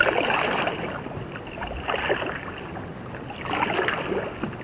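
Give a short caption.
Paddle strokes from a Gumotex Baraka inflatable canoe.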